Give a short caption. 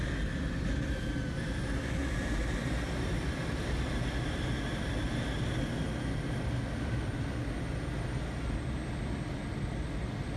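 Steady rush of air over a glider's canopy in flight, heard from inside the cockpit as a constant low rumble. A faint tone wavers up and down in pitch behind it.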